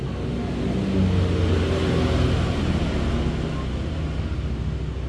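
An engine running with a steady low rumble, growing louder about a second in and easing off again after about three seconds.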